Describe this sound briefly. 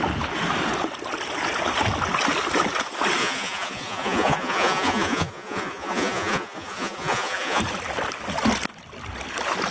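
Seawater splashing and sloshing against a boat's hull in irregular surges as a hooked marlin thrashes at the surface alongside.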